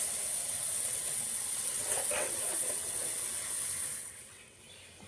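Pot of pinto beans and pig's feet boiling on the stove, a steady hiss that drops off abruptly about four seconds in.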